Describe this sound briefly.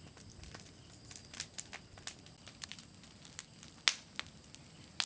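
Open wood fire crackling and popping, with scattered sharp snaps throughout.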